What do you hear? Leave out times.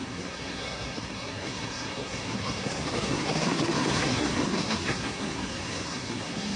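Freight train of tank cars and covered hoppers rolling past at trackside, steel wheels rumbling and clacking steadily on the rails, swelling and easing a few times as the cars go by.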